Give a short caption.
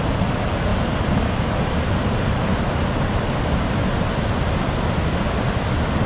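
Steady rush of a mountain river and waterfall, an even wash of water noise.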